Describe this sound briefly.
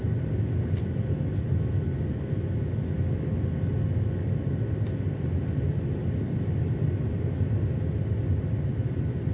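Jet airliner's engines at takeoff power, heard from inside the cabin during the takeoff roll: a loud, steady deep rumble with a few faint whining tones above it.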